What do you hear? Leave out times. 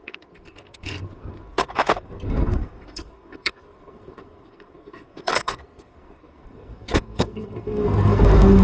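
Metal hand tools clinking and knocking against motorcycle engine parts in scattered sharp clicks.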